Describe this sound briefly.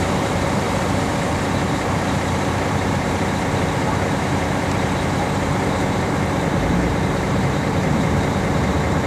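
Steady engine drone of a boat: a cruise-ship tender's engine running as it motors across the fjord toward the dock.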